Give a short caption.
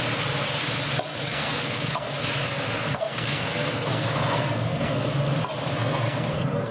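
Minced meat and chopped scallions sizzling in a large steel wok, with a metal ladle scraping and knocking against the pan as it is stirred.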